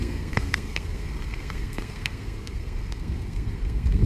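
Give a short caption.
Heavy rain on a flooded street: drops tick sharply and irregularly on the camera, cars hiss through the standing water, and a low rumble swells and fades several times.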